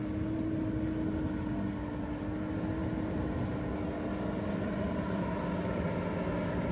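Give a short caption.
Krone BiG X self-propelled forage harvester running while it chops silage corn.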